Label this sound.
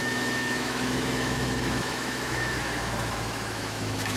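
UTV engine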